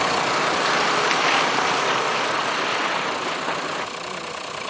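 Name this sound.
SUV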